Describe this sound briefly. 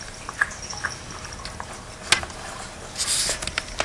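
Cats eating from their food bowls, making irregular small clicks and taps.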